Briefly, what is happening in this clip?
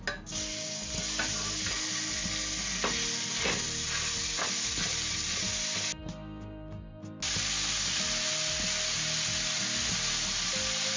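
Minced beef frying with chopped garlic in hot olive oil in a stainless steel saucepan while it is stirred.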